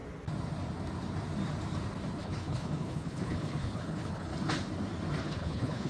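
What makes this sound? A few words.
wind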